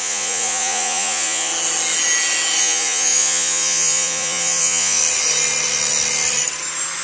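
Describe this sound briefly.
Angle grinder with a grinding disc cleaning up the metal of a tractor back blade before welding.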